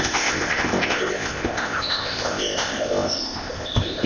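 Indistinct background chatter from people in a table tennis hall, with a few light ping-pong ball bounces.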